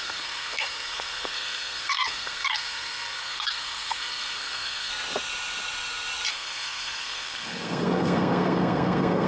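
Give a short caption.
Scattered short scrapes and clicks, about ten of them, of 80-grit anti-slip traction tape being pressed and rolled down onto checker-plate steel, over a steady thin hiss.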